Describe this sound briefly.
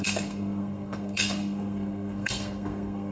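Midea front-loading washing machine tumbling a load of laundry.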